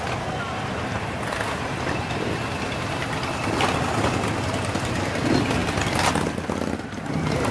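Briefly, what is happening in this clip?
Motorcycles, mostly Harley-Davidsons, riding slowly past one after another with their engines running at low revs, louder as each bike comes close. Spectators' voices mix in underneath.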